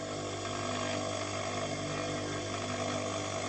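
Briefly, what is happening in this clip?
Bench grinder running with a steel knife blade held against the spinning wheel, a steady motor hum under a loud grinding hiss.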